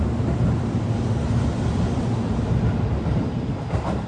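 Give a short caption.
Keihan 3000 series electric train pulling out of the station, its traction motors giving a whine that climbs in pitch as it accelerates, over the rumble of the wheels on the rails.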